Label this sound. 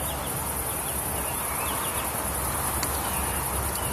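insects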